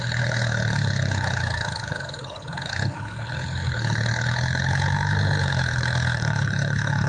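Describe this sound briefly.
XCMG XE140 crawler excavator's diesel engine working under hydraulic load as the machine swings, dumps earth and digs, with a high whine over the engine note.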